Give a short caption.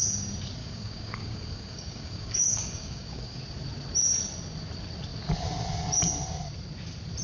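Steady high-pitched insect drone.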